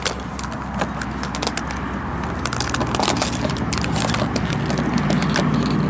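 Crushed plastic water bottle crackling and crinkling as a puppy chews and pushes it around, in irregular sharp crackles.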